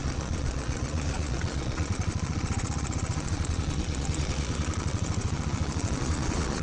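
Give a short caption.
Royal Enfield single-cylinder motorcycle engine.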